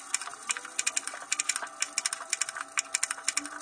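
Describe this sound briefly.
Kitchen knife slicing small round eggplants on a wooden cutting board.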